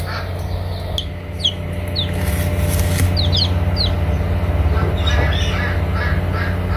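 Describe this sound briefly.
Newly hatched chicks peeping, with short falling cheeps and runs of quick repeated calls, over a steady low hum.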